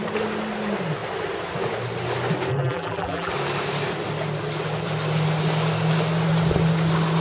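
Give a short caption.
A pontoon boat's 115 hp four-stroke outboard running at speed through choppy water.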